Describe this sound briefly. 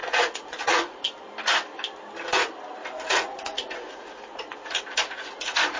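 Irregular metal clinks and knocks as a VRV air-conditioning outdoor unit is taken apart by hand with a cordless driver, with screws, tools and sheet-metal panels being handled.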